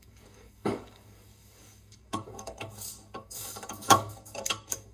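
Ratchet of a torque wrench clicking as it tightens the oil pan bolts: a couple of single clicks, then a quick run of ratchet clicks from about two seconds in, with a sharper, louder click about four seconds in.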